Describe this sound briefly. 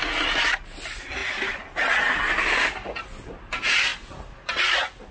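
Snow shovels scraping packed snow across a paved sidewalk.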